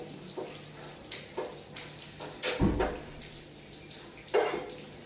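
Spatula scraping and tapping in a frying pan on a gas stove, light clicks throughout, with a louder clank about three seconds in and another about a second and a half later. A low steady hum runs underneath.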